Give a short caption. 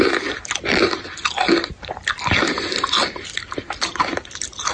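A person biting and chewing a salsa-dipped Lay's Stax potato crisp.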